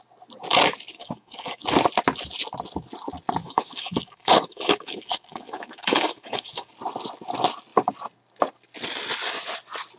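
Plastic shrink wrap being torn off a trading-card box and crumpled, with the cardboard box being handled: irregular crinkling, tearing and scraping, with a longer stretch of rustling near the end.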